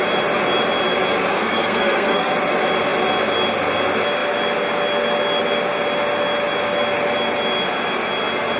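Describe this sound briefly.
CNC router's spindle motor running steadily while carving foam, a constant whine over a hiss of motor and cutting noise.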